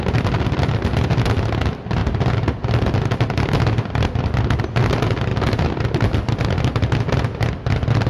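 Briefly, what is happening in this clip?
Fireworks finale: a dense, continuous barrage of aerial shell bursts.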